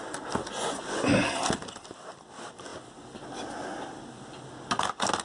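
Handling noise from a Dell Latitude D630 laptop being turned over: soft rustling and scraping with a few light knocks, then a quick run of sharp clicks about four and a half seconds in as the main battery is set into its bay on the underside.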